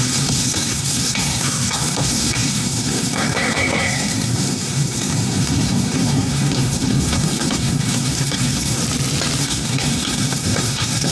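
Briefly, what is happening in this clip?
Shallots, garlic and sesame seeds sizzling in hot oil in a frying pan while a spatula stirs them, scraping and tapping against the pan, with a few short ringing taps.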